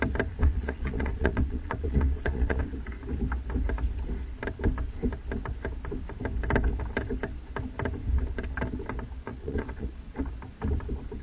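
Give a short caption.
Wind buffeting a GoPro mounted at the top of a sailing kayak's mast: a constant low rumble with frequent irregular knocks and rattles from the mast and rig.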